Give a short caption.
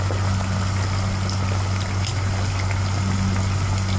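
Green pepper slices deep-frying in hot oil in a pan, a steady sizzle and bubbling.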